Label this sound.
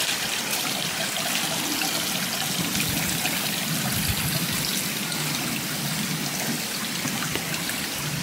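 stream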